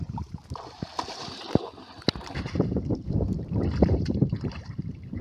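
A few sharp ticks, then a person wading through knee-deep muddy water, the legs sloshing and splashing with each step.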